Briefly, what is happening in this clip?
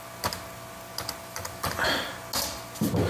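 Keystrokes on a laptop keyboard: a dozen or so quiet, irregular taps as a web address is typed into the browser.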